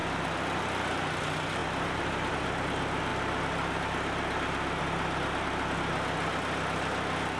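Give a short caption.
Massey Ferguson 300 tractor engine running steadily while it drives the backhoe hydraulics, its pitch shifting slightly as the boom is worked.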